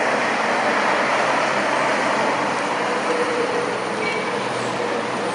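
Steady street traffic noise, with a car driving past close by.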